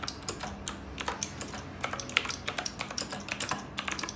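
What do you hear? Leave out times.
Continuous typing on a Knewkey Rymek typewriter-style mechanical keyboard: a dense stream of key clicks.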